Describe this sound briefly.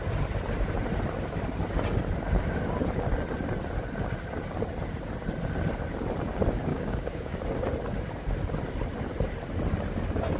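Wind buffeting the microphone over the steady rumble of an open-top jeep driving along.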